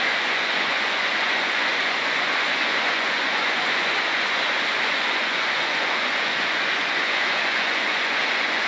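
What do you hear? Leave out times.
Shallow, fast stream swollen by heavy rain, rushing and splashing steadily over stones.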